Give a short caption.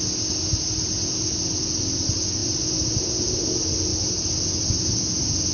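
Cicadas singing in a continuous chorus: an unbroken, high-pitched shrill drone at an even level.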